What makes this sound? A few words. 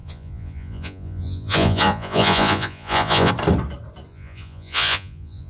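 gear puller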